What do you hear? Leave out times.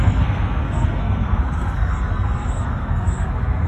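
Steady rumble of distant road traffic.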